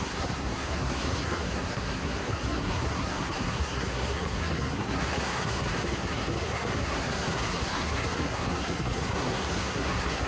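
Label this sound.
wind and water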